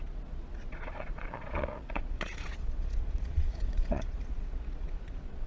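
Dry pine twigs and needles crackling and rustling as someone pushes through low branches and scrub, over a low rumble of the camera being jostled. The crackling is heaviest around the middle, with a last snap about four seconds in.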